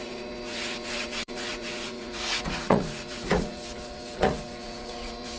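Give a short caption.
A steady electrical hum runs under soft, repeated wiping strokes as oil is spread and wiped over the griddle's cooking surface.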